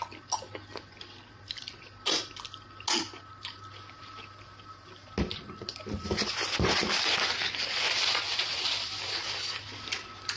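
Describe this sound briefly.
Close-up eating sounds of a person eating eba with egusi soup by hand.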